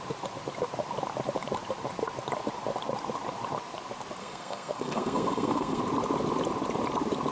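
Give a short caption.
A scuba diver breathing through a regulator underwater: a steady bubbling crackle, broken by four short hissing breaths.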